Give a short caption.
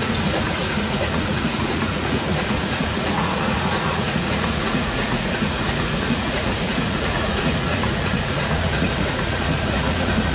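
Stuart Twin Victoria model twin-cylinder steam engine running on compressed air: a steady hiss with fast, regular exhaust beats and light mechanical ticking from the valve gear. The engine is part-way through a rebuild, and its builder says the valve timing is not yet quite right.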